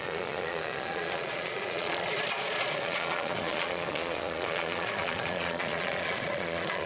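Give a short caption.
Bobcat T770 skid steer's diesel engine running hard under load while its high-flow direct-drive brush mower shreds and mulches clumps of English buckthorn, with constant crunching and cracking of wood. The engine pitch dips and recovers at times as the blades bite.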